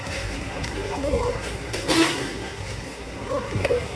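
Steady low rumble of background room noise, with a few short, faint hums of a voice and a brief rustling burst about two seconds in.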